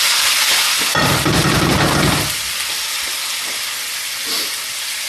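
Pan of garlic and zucchini noodles sizzling in olive oil. About half a second in, a burst of clattering and scraping lasts about a second and a half, then the sizzle carries on more quietly.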